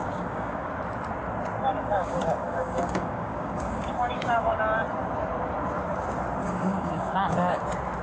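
Indistinct voices in short snatches over steady outdoor background noise, with a sharp click about three seconds in.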